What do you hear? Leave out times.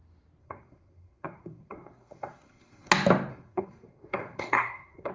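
Irregular knocks and clatters on a wooden tabletop with metal cutlery clinking, some sharp and loud.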